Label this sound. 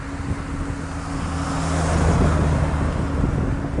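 wind noise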